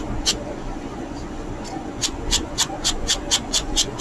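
Small scissors snipping into a bundle of cotton fabric scraps: a couple of snips near the start, then from about halfway through a quick run of short snips, about five a second.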